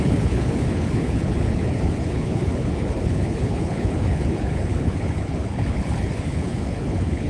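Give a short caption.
Ocean surf rolling onto a sandy beach.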